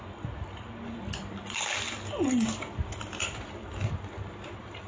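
A bite into crisp crackers (krupuk) gives one loud crunch about two seconds in, followed by a short falling tone and a few smaller crunching clicks of chewing.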